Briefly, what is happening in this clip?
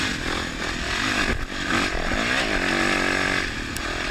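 Dirt bike engine running under way, its revs rising and falling, with rattling from the bike over rough ground, heard through a handlebar-mounted camera.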